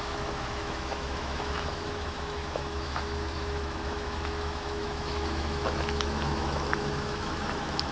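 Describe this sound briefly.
Fiat Grande Punto's 1.2-litre four-cylinder petrol engine idling steadily, heard from outside the car, with occasional faint clicks.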